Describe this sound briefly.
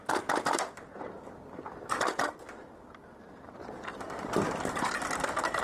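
Airsoft guns firing.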